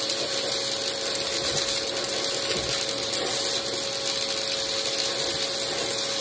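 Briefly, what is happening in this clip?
Vacmaster vacuum cleaner running steadily with its wand buried in a tub of beads, sequins and buttons, the small hard pieces crackling and rattling as they are sucked up through the tube, over a steady motor whine.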